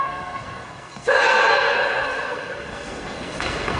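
A loud, drawn-out vocal shout held on one pitch. It starts suddenly just over a second in and fades over about two seconds, echoing in a large hall; the tail of an earlier held shout is dying away at the start.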